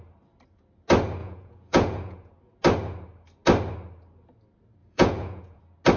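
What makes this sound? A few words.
pistol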